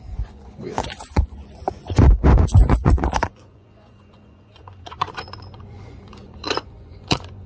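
Clicks and knocks from handling, with a burst of rattling thumps about one and a half to three seconds in. After a short drop-out come a few sharp metal clicks as the KX85's aluminium crankcase halves are worked apart.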